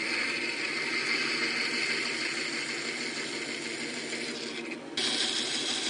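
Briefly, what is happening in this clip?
Bandsaw running and cutting a row of short slots into the edge of a thick wooden block, a steady machine hum under the hiss of the blade in the wood. The cutting hiss drops out briefly several times as one cut ends and the next begins.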